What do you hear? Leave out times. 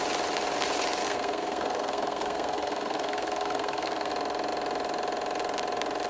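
A steady mechanical hum with a constant mid-pitched tone over a low hiss, holding level throughout.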